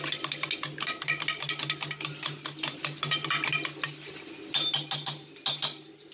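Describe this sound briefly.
Steel spoon beating eggs in a steel tiffin box: rapid, regular clinks of the spoon against the metal sides.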